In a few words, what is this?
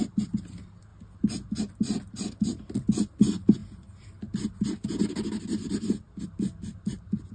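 marker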